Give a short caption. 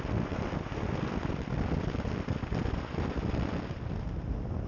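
Car driving on a wet, slushy road: steady wind rumble on the camera's microphone with tyre and road noise.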